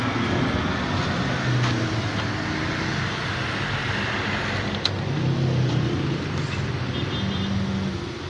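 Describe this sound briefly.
Street traffic: vehicle engines running with a low hum.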